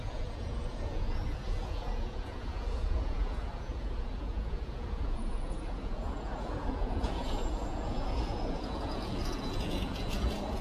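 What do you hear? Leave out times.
Steady city street traffic noise from passing cars and buses, a continuous low rumble, with snatches of passers-by talking.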